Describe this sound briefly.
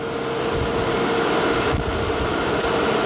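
Small boat's motor running steadily with wind rushing on the microphone.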